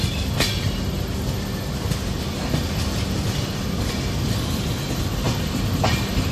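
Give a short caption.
Train running at speed: a steady low rumble with wheels clicking over rail joints now and then, heard from the open door of a moving passenger coach.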